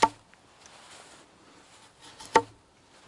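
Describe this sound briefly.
Knife whittling a thin wooden stick.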